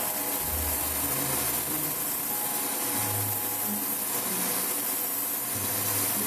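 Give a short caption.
Airbrush hissing steadily as it sprays pearl paint onto a test spoon.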